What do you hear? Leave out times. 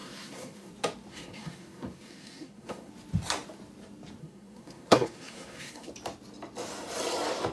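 Wooden parts of a Mabef M-22 French box easel being handled and adjusted: scattered knocks and clicks of wood on wood, with sliding and rubbing as the legs and mast are moved.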